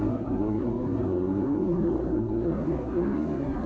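Dirt bike engine running under throttle while riding, its pitch wavering up and down a little as the throttle shifts.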